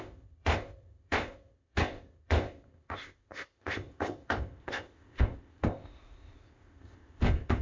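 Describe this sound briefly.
Kitchen knife chopping on a cutting board.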